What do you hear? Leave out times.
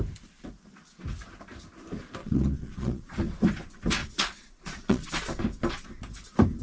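Clunks, taps and scraping from hands working at the frame of an open overhead deck hatch.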